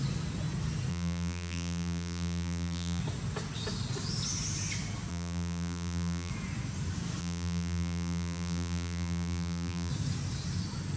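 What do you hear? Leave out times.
Steady low mechanical hum.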